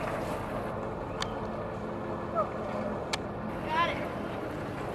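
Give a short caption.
A steady low motor hum with scattered sharp knocks.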